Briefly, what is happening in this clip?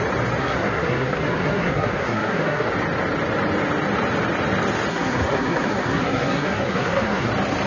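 Diesel engine of a Kenworth T800 semi truck running steadily with a low rumble.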